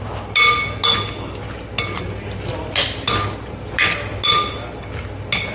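A metal spoon clinks against a glass mixing bowl while rice noodle salad is stirred and tossed. There are about a dozen irregular, short ringing clinks.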